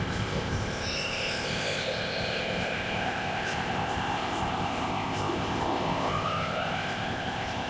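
MTR C-Train electric multiple unit running through an underground station behind platform screen doors: a steady rumble of wheels on rails with a whistling motor whine that rises in pitch over the last few seconds as the train speeds up.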